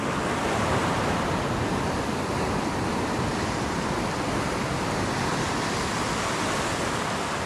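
Sea surf washing steadily along the shore.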